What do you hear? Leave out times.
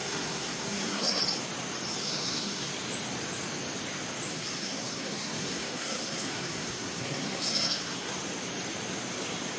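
Rainforest ambience: birds chirping in short high calls scattered throughout, over a steady hiss and a steady high whine.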